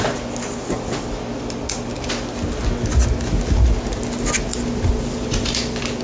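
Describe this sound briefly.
Small handling sounds of a pen writing on paper on a granite countertop.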